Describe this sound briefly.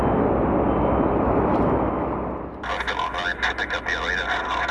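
Air traffic control radio audio.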